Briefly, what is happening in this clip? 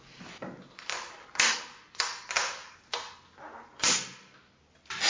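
Hand tools at work.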